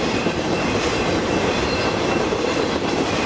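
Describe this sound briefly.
Intermodal freight train's cars rolling past at speed across a grade crossing: a loud, steady rumble and rattle of wheels on rail, with thin steady high tones riding over it for most of the time.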